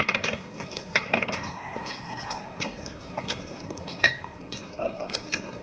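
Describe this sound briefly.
Close-up eating sounds of spit-roasted chicken being eaten by hand: steady chewing and lip-smacking with many short smacks and clicks, and meat being pulled apart, with occasional clinks of glass bowls.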